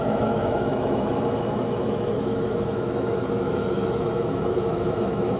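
Gas boiler's combustion blower running with a steady hum and whir during the pre-purge stage of startup, before the igniter sparks.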